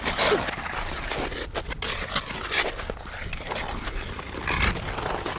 Olsztyn, Polska - Ice skating (2)
Ice skating with lavalier mics inside gloves. Zoom H4n.
Olsztyn, Poland, 3 February 2013, 17:50